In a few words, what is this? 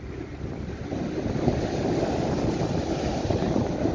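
ocean surf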